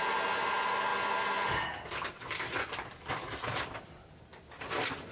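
Handheld electric hot-air gun running with a steady whine while shrinking heat-shrink tubing onto an antenna rod, switched off a little under two seconds in. After it stops come a few light clicks and rustles as the rod is handled.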